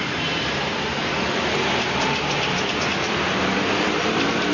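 Steady street traffic noise. Near the end a passing motor vehicle's engine note rises as it accelerates.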